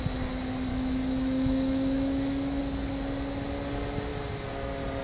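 Electric motor and propeller of a TechOne Air Titan RC plane flying high overhead, heard as a steady hum that rises a little in pitch and then slowly falls.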